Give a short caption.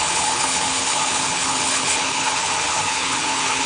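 Band sawmill running steadily, its blade cutting through a pine timber as the carriage feeds it past: a continuous hiss of sawing with a steady machine tone underneath.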